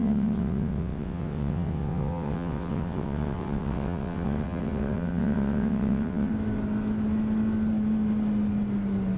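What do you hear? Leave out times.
Honda Civic Type R EP3's 2.0-litre i-VTEC four-cylinder engine heard from inside the cabin, running at high revs through a lap on a wet track.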